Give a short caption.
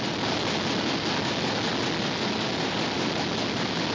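Steady, even rushing noise with no distinct tone or beat: machinery background noise in a marine engine room.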